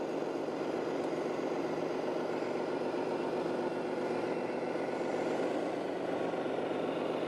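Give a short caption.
Sound modules of radio-controlled model trucks playing a diesel truck engine running steadily through their small speakers as a truck drives past.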